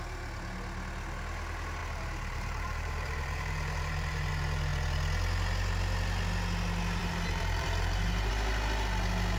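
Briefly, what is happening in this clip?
Backhoe loader's diesel engine running under changing throttle while the machine drives and works, its revs rising and falling.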